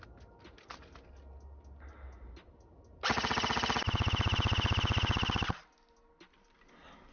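Specna Arms J71 Core electric airsoft AK-74 replica firing a single full-auto burst: a fast, even rattle of the gearbox cycling shots for about two and a half seconds. It starts about three seconds in and stops abruptly.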